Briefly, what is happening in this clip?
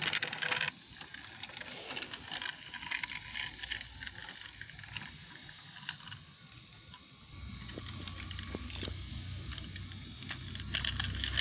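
Steady high-pitched chirring of insects such as crickets.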